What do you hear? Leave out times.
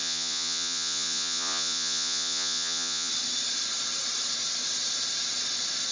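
Band saw running steadily, its blade giving a high hiss and whine as it rips a plank lengthwise, with a few light knocks of wood being handled.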